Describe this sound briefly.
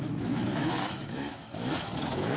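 Dirt bike engines revving up and down as several enduro bikes accelerate past close by, their pitch rising and falling again and again without a break.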